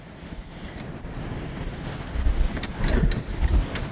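Rubbing and rustling noise on the microphone from a lecturer moving and working at the board. It grows louder, with heavy low bumps from about two seconds in and a few sharp clicks near the end.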